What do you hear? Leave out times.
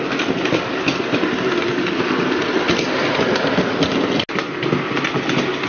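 Hornby OO gauge model steam locomotives and their coaches running on the layout's track: a steady whirr of motors and wheels with light clicking over the rail joints and points.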